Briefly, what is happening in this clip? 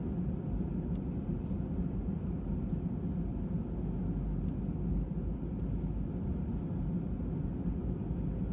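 Cabin noise inside an Airbus A320 on the ground: the engines running at steady power with a low rumble as the aircraft rolls along before take-off.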